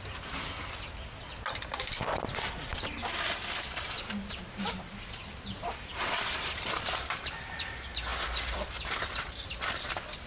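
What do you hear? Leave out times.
Chickens clucking in the background over the crackle of a thin plastic bag of eggs being handled and small clicks of a knife trimming onion, with a couple of louder knocks.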